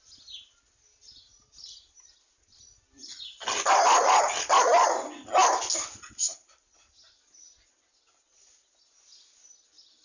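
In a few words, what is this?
dog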